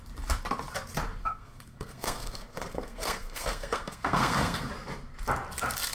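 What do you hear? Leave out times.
Upper Deck Ice hockey card packs being torn open and their wrappers crinkled by hand, in uneven stretches of rustling with scattered sharp taps as packs and cards are handled.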